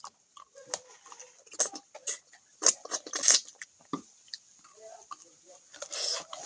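Close-up mouth sounds of a person eating fish moqueca with rice by hand: chewing and lip-smacking in irregular wet clicks. Louder clusters come about two and a half to three and a half seconds in and again near the end.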